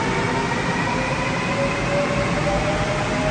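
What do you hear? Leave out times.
Seoul Subway Line 4 electric train pulling out of the station: its traction motors give a whine of several tones climbing steadily in pitch as it picks up speed, over the rumble of wheels on rail.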